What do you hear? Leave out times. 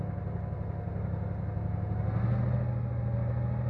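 Tank engine running hard.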